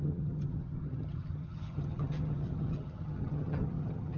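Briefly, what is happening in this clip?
Wind buffeting the microphone over the steady low rumble of a party fishing boat's engine, with a few faint ticks from handling the tackle.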